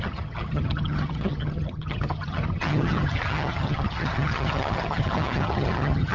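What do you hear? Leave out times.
Water sloshing and splashing along the hull of a cedar strip canoe moving under sail, with wind buffeting the microphone and a few sharper splashes.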